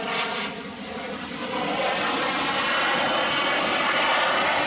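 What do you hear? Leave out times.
Cessna Citation XLS business jet's twin turbofans whining as it comes in to land and rolls past along the runway: a high whine slides gently down in pitch while the engine noise swells, loudest in the later part.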